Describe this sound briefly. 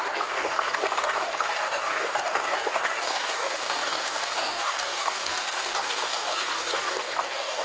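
A shallow rocky creek trickling and babbling over stones, a steady rush of water.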